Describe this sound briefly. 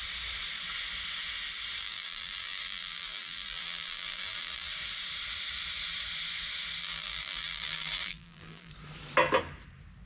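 Butane hissing steadily as a refill can is pressed onto a butane soldering torch's fill valve; the can's tip does not fit the valve well.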